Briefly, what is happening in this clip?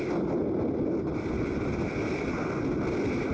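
Single-cylinder engine of a Suzuki DR dual-sport motorcycle running steadily as it is ridden over a muddy track.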